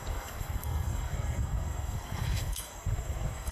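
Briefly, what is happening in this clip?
Insects singing in a steady high-pitched drone.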